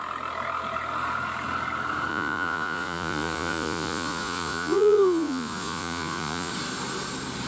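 A diesel coach bus's engine working hard as it climbs past on a hairpin bend, a steady drone with a whine over it. About four and a half seconds in, a loud call glides up and then down in pitch for under a second.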